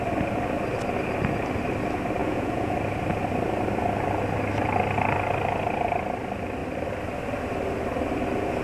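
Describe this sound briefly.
Helicopters circling overhead at a distance.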